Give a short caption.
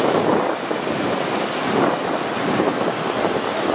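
Sea surf breaking and washing up the beach, with wind buffeting the microphone.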